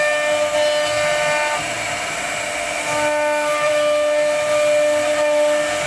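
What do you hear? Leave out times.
CNC router spindle running at a steady high pitch while its bit carves a relief pattern into a wooden panel.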